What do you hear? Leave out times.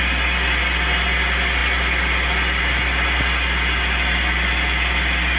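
Compact soil-vacuum machine running steadily at full suction, drawing soil up a rigid suction tube and corrugated hose: a loud constant drone with a rush of air that does not change.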